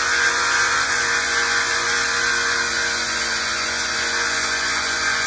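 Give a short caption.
Corded power sander with a sanding disc running against a fiberglass boat hull, grinding down the gelcoat: a steady motor whine over the hiss of the disc on the surface.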